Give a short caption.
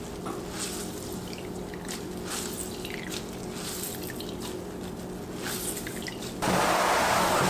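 Cucumber juice dripping and trickling into a glass bowl as grated cucumber is wrung out in a cloth, in short irregular spells.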